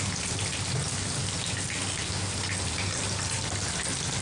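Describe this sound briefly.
Panko-breaded chicken donuts deep-frying in hot oil in a kadai.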